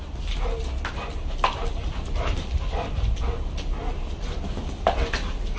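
Two pit bull–cross dogs playing on a tiled floor: scattered clicks and scuffs of claws and paws on the tiles, with a few short dog vocal sounds.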